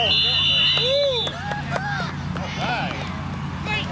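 Referee's whistle blown in one long steady blast, with a second, higher whistle joining partway; both stop about one and a half seconds in, signalling the play dead. Players and spectators keep shouting around it.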